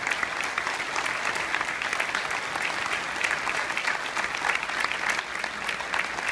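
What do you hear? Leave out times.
Audience applauding, many hands clapping steadily and without a break.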